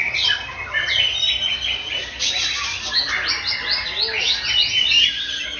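Several caged contest songbirds singing at once, a dense tangle of rapid whistled and chattering phrases overlapping one another.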